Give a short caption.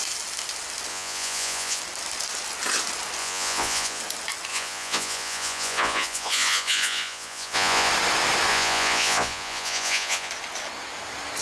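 Meat-wrapped vegetable rolls sizzling on the wire grate of a small tabletop barbecue grill, with scattered clicks and clinks of metal tongs. The sizzle jumps in level abruptly a few times.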